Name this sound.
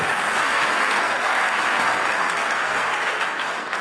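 applause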